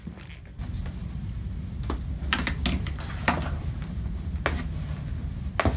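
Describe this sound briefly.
Handling of a Mountain Buggy Urban Jungle stroller's frame and hood.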